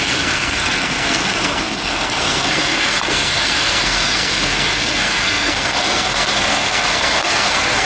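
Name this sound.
packaging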